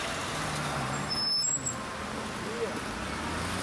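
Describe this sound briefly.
Street traffic with a car engine running in a steady low hum.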